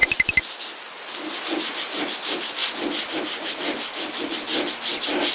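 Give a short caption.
Toothbrush bristles scrubbing blackened grout between ceramic floor tiles with plain water: fast, even back-and-forth scraping strokes.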